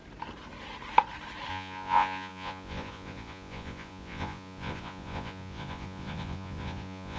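Close-miked handling of a hardcover picture book: fingertips and nails tapping and sliding on the stiff paper pages, with light paper rustling as a page is moved. It comes as a run of small irregular clicks, the sharpest about half a second in.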